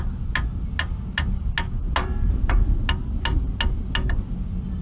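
A new rear-differential pinion seal being tapped into its bore: light, sharp metal taps about two and a half a second, pausing briefly twice, driving the seal in until it bottoms out against the housing.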